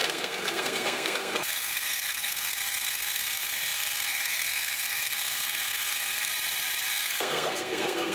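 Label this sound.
bandsaw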